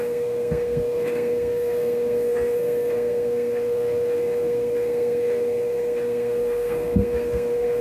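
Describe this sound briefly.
A steady hum on one held tone.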